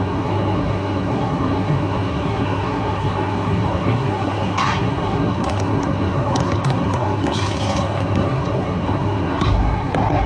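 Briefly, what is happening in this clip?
Rinse water sloshing in a glass blender jug and pouring out into a stainless steel cooking pot.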